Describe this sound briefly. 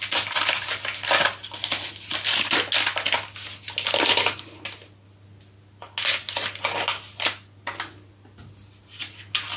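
Paper butter wrapper crinkling and tearing as a small piece of butter is unwrapped by hand, in several rustling bursts with short pauses between them. A faint steady hum runs underneath.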